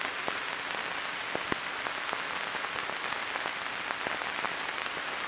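Steady hiss with scattered irregular clicks and pops, a few a second: surface noise of a 16 mm film's optical soundtrack running over blank leader, the crackle coming from dust and scratches on the film.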